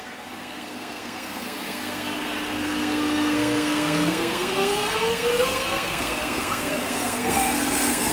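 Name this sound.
electric train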